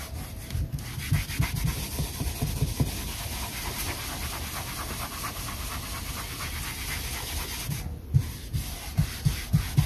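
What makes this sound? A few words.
scrub brush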